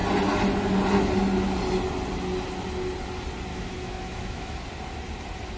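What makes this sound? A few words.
train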